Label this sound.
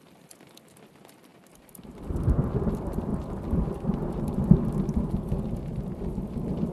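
rain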